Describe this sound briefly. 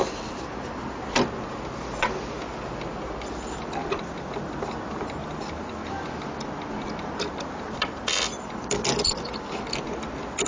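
Antique French striking clock movement, out of its case: sharp mechanical clicks first.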